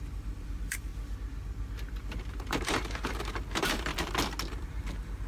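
Clicks and knocks of a Toshiba window air conditioner's plastic side panels being handled and adjusted as the unit is wedged into place, the loudest knock a little past three and a half seconds in. Under it runs the steady low hum of the van's engine idling.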